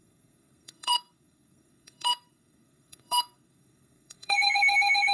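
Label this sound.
weather radio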